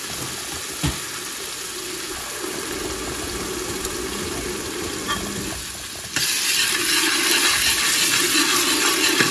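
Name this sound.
frying food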